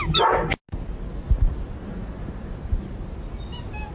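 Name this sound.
dog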